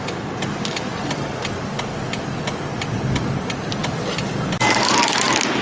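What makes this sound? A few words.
ticking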